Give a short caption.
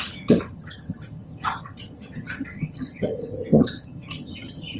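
Gray langur eating grains from a plastic tray: faint, irregular clicks and crunches as the food is picked up and chewed.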